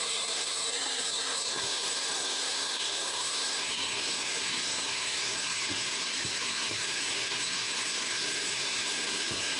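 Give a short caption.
Shop-Vac wet/dry vacuum running steadily, sucking dog hair out of car floor carpet through its hose and narrow nozzle, with a steady whine over the rush of air.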